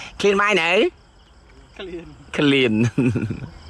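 Two short spells of talking, with crickets chirping steadily in the background between them.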